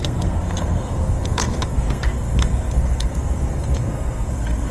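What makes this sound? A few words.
lockbox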